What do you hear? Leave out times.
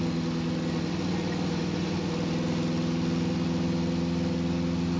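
1974 Toyota Corolla's four-cylinder engine idling steadily, running again after some 25 years out of use.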